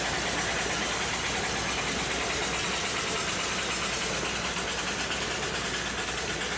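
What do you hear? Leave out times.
Ridable miniature railway train running past: a steady hiss with a low hum and wheels on the rails, fading gradually as it moves away.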